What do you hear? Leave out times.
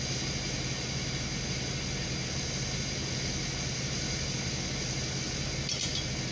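Bucket truck engine running steadily.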